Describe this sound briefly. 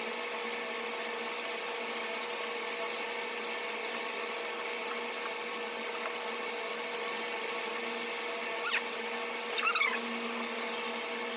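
A steady hum with a few brief squeaks and sharp clicks, about half a dozen in all.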